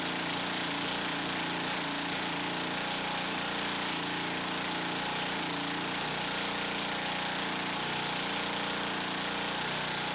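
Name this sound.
small engine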